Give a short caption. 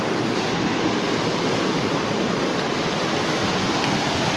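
Rocky river rushing over stones and through white-water rapids.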